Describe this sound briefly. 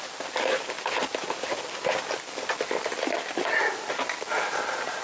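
Hands working a motorcycle wiring loom into the frame: irregular small clicks, rustling and rubbing of wires, plastic connectors and rubber boots.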